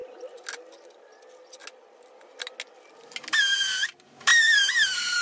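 Cordless drill drilling into a wall: a few faint clicks, then a high motor whine in two runs a little over half a second apart, the second longer, its pitch sagging slightly as the bit loads.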